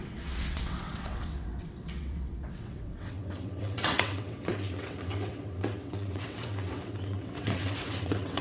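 A cardboard shipping box being opened by hand: a small knife slitting the packing tape, cardboard scraping and flaps rubbing, with scattered taps and knocks as the box is handled and moved, the sharpest near the end.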